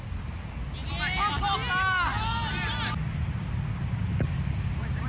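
Players shouting across an outdoor football pitch for a couple of seconds, over a low steady rumble. One sharp thud rings out about four seconds in.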